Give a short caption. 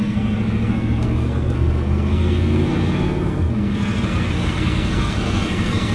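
1987 Pontiac Firebird Trans Am's 5.7-litre TPI V8, heard from inside the cabin.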